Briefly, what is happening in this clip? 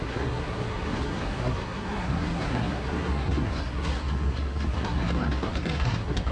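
Log flume boat being hauled up the lift hill on its chain conveyor: a steady low drone with rapid clattering and clicking from the chain and rollers under the hull.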